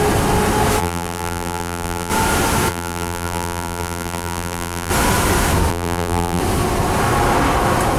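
Inside the cabin of a BMW M240i Racing Cup car, its turbocharged 3.0-litre straight-six pulls hard at full throttle in fifth gear. About five and a half seconds in, the engine note eases as the driver lifts off and brakes, dropping to fourth.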